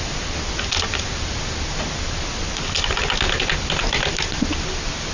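Computer keyboard being typed on, faintly: an isolated keystroke or two, then a quick run of keystrokes between about two and a half and four and a half seconds in.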